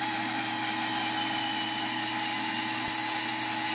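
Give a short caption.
Bandsaw motor coming up to speed.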